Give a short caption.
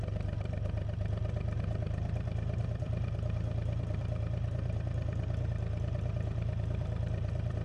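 UTB 445 tractor's four-cylinder diesel engine running while the tractor is driven, heard from the cab.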